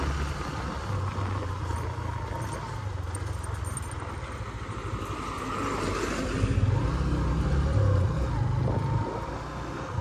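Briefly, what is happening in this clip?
Motorcycle engine running under way on a rough off-road track, its low note stepping up and down with the throttle, over a steady rushing noise.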